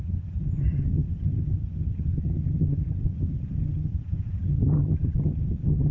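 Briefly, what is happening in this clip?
Wind buffeting the microphone, a heavy low rumble throughout.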